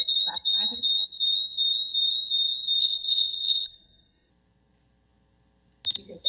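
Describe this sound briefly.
A steady high-pitched whine with a fainter lower tone beneath it, over faint, broken speech.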